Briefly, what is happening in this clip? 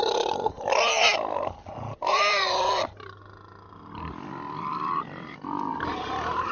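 Domestic pigs grunting and squealing almost without a break.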